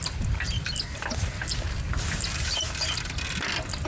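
Bicycle rattling and clicking as it rides over a rough dirt path, with one louder knock about three and a half seconds in, over a low rumble.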